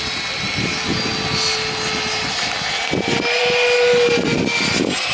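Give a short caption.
Large electric multirotor drone hovering low, its rotors and motors giving a steady buzzing whine, with uneven low rumbling throughout.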